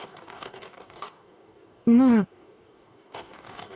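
A voice saying the single word 'non' (French for no), just after two seconds in, set between two short runs of quick, light clicks.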